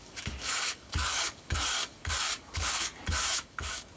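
Hand sanding with a small scrap of sandpaper: about seven slow back-and-forth scratchy strokes, roughly two a second, roughing up leather so contact adhesive will grip. The strokes stop shortly before the end.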